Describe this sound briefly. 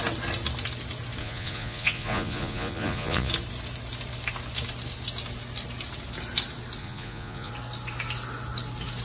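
Breaded chicken cutlets sizzling and crackling as they shallow-fry in hot oil in a stainless steel skillet.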